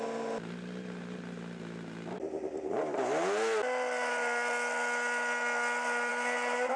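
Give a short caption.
Sport motorcycles on a drag strip: engines revving high and accelerating hard through the gears, the pitch climbing and dropping back at each upshift, across several runs.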